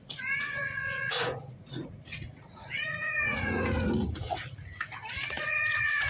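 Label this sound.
cat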